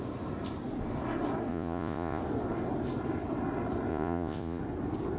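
Steady rushing roar of surf washing up the beach, mixed with wind on the microphone, with a few faint short ticks.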